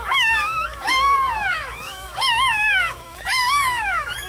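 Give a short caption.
A litter of newborn puppies crying.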